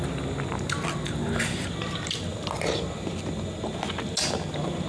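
Close-up eating sounds: slurping and chewing mouthfuls of chicken noodles, with scattered light clicks of a metal fork against the plate. There is one sharper click about four and a half seconds in.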